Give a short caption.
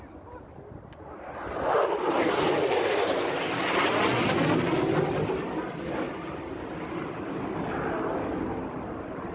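Low-flying military jet passing through the valley.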